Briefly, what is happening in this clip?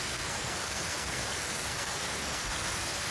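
Small waterfall spilling over a stone weir into a reservoir: a steady, unbroken rush of water.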